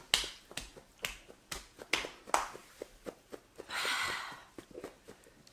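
Quick, irregular sharp lip and tongue smacks from people with mouths burning from an extremely hot chili chip, then a breathy hiss of air drawn in through the mouth about three and a half seconds in.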